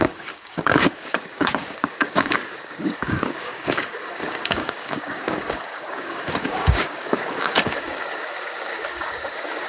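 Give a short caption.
Footsteps on a rocky, icy trail, a string of sharp crunches and knocks.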